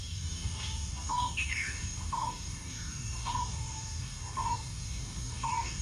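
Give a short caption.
Birds calling.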